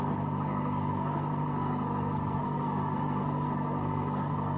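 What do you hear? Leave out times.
Single-engine light aircraft's engine and propeller running steadily at low power, heard from inside the cabin.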